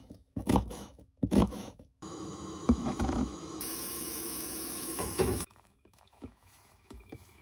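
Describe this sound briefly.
Camp-kitchen cooking sounds in quick succession.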